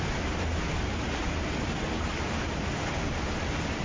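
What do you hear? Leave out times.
Motor barge's propeller churning the lock water into a steady rushing wash as the barge gets under way, over a low engine rumble.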